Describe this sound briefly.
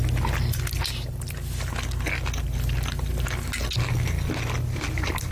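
Close-miked eating of tacos and burritos: biting, chewing and crunching, with frequent short mouth clicks, over a steady low hum.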